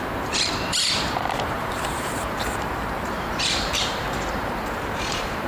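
Monk parakeets and black-headed gulls giving short, harsh squawks, a handful of calls scattered through, the loudest about half a second in.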